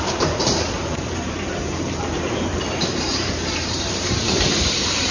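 Steady roar of a gas wok burner at a hawker stall, with a metal ladle clinking against the wok a few times early on and about two and a half seconds in.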